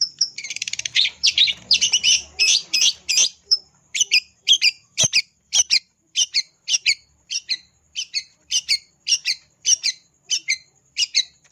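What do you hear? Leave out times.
Long-tailed shrike (cendet) calling in the fired-up challenge call that keepers use to lure rival shrikes into answering.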